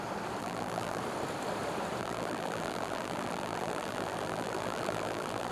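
Swift river water rushing and splashing over rocks in a riffle, a steady rush.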